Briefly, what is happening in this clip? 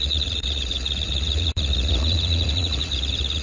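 Crickets chirping in a continuous high-pitched pulsed trill that swells and eases in long phrases, over a low rumble.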